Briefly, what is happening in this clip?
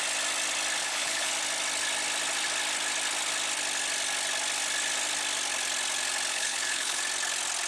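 Allis-Chalmers B tractor's four-cylinder gas engine running steadily at a fast idle.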